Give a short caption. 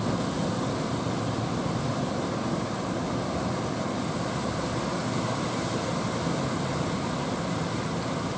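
Heavy surf breaking along the shore, a steady, unbroken noise of the sea with a low rumble underneath.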